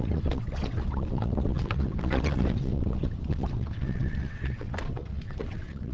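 Wind buffeting the microphone over water slapping and splashing against a kayak hull, with scattered short knocks. A faint high steady tone comes in briefly about two-thirds through and again near the end.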